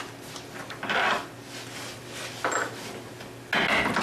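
An adjustable wrench and a metal pulley being worked loose on a bandsaw shaft: some scraping and rubbing, then a sharp metallic clank near the end.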